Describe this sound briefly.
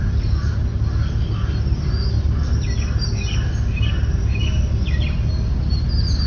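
Outdoor woodland ambience.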